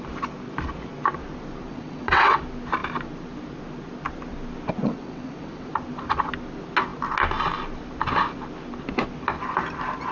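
Fingers handling a bamboo fly rod section at its thread-wrapped guide: scattered small clicks and taps with short scratchy noises, the loudest about two seconds in and about seven seconds in.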